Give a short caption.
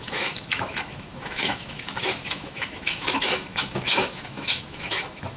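A man eating a chicken drumstick with his mouth close to the microphone: wet lip smacks and chewing as he bites and tears at the meat, many short clicks.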